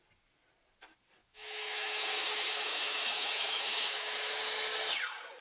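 Circular saw starting up and cutting through wood for about three and a half seconds, then switched off, its pitch falling as the blade spins down. A short click comes just before, as the guide board is set down.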